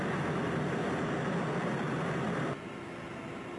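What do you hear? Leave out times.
Jet aircraft engine noise on the ramp.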